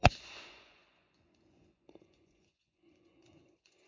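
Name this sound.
rifle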